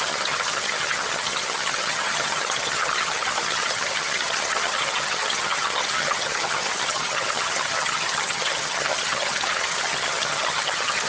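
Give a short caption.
Small stream running over rocks: a steady babble of flowing water with many small splashes and drips.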